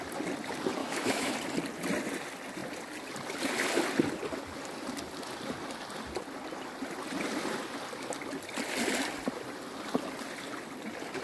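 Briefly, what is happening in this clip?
Small sea waves washing against a rocky shore.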